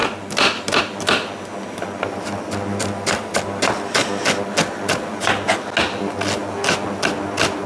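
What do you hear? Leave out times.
Chef's knife dicing an onion on a plastic cutting board.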